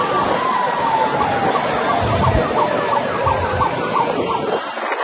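A vehicle siren wailing, its pitch rising and then sliding slowly down, over road and traffic noise; it breaks off near the end.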